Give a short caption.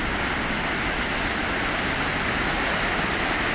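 Heavy ocean surf breaking and washing up the shore.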